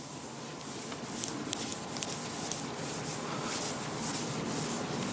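Chalkboard eraser rubbing across a chalkboard in repeated strokes, wiping off chalk writing.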